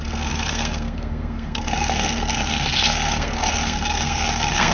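Manual chain hoist being worked under a load: its chain rattles through the block and the pawl clicks, stopping about four and a half seconds in. A steady low hum runs underneath.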